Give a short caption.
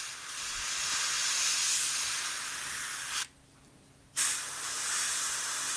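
Airbrush spraying paint in bursts.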